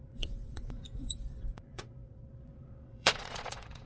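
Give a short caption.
Scattered small clicks and clinks over a steady room hum.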